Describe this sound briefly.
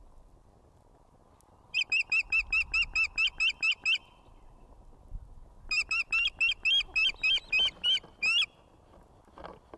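Ospreys calling at the nest.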